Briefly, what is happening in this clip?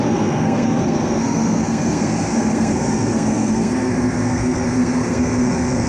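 Steady drone of an A-10C Thunderbolt II in flight heard from inside the cockpit, a mix of its TF34 turbofan engines and rushing air.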